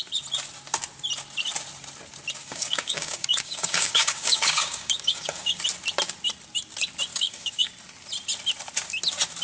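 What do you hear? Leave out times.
Barred Rock chicks peeping in short high notes, scattered through the whole stretch, while they scratch, peck and flutter in wood shavings, with frequent light rustling and tapping.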